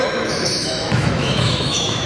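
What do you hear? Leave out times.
Basketball game play in a large gym: the ball dribbled on the wooden court floor, with players' voices calling out, all echoing in the hall.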